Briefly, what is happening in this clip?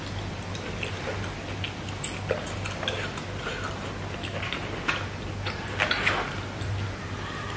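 A person chewing pieces of roast pork in pork-blood sauce, with scattered small mouth clicks and smacks.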